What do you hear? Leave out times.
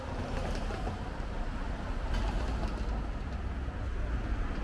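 City street traffic: a steady low rumble of passing vehicles, with a few faint clicks.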